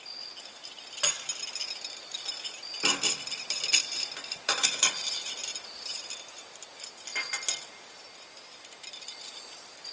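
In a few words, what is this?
metal clinks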